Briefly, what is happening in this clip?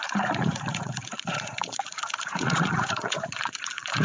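Muffled water sloshing and gurgling around a camera held underwater while snorkeling.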